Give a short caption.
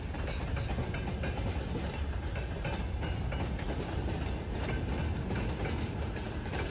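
Freight train wagons rolling past close by: a steady rumble of steel wheels on the rails, with a continuous run of clicks as the wheels pass over rail joints.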